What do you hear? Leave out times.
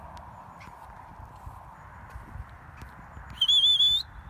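A handler's whistle commands to a working sheepdog.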